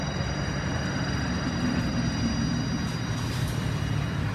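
Steady low rumble of nearby motor traffic, with a thin steady high whine that stops about three and a half seconds in.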